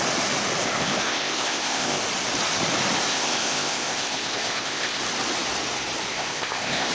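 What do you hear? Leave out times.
Small waves lapping and washing onto a sandy beach in shallow water.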